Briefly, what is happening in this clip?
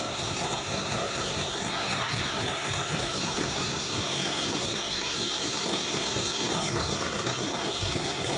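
Electric hand mixer with twin wire beaters running steadily in a glass bowl, whipping eggs, sugar and vanilla until fluffy.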